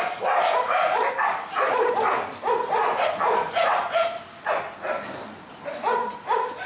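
Dogs barking over and over, several short barks a second, easing off for about a second just past the middle and then starting up again near the end.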